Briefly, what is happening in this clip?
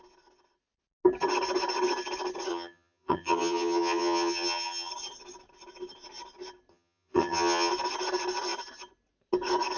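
An aircraft engine's exhaust valve being hand-lapped into its seat in a finned air-cooled cylinder, spun back and forth by a wooden stick rubbed between the palms.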